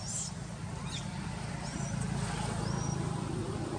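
Shrill squeals from a young macaque at the start and again, fainter, about two seconds in, over a steady low rumble that grows louder about two seconds in.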